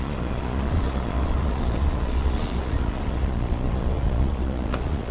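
City street traffic: cars driving past close by, a steady low rumble of engines and tyres.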